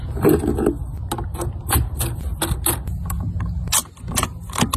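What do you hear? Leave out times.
Metallic clicks and rattles of cartridges on stripper clips being handled and loaded into an SKS rifle.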